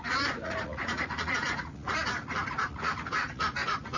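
A flock of laying ducks in their pen quacking and calling nonstop, many short overlapping calls several times a second.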